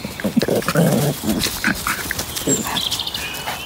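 Puppies yapping and growling as they play-fight, a quick run of short sounds in the first second and another brief one near the end.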